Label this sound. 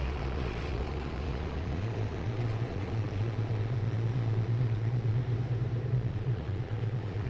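motor yacht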